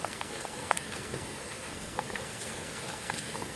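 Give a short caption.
Light water splashing and dripping around people wading waist-deep, heard as scattered small clicks over a steady faint hiss.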